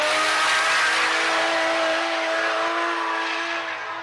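Drift car's engine held at high revs in one steady note while the car slides with its rear tyres spinning, over a loud hiss of tyre noise. It fades a little near the end.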